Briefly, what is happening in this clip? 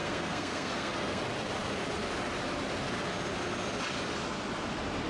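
Steady rushing shipyard background noise.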